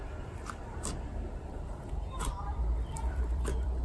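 Clay slime being pressed and folded by hand, giving a handful of sharp little clicks and pops, about five in the few seconds.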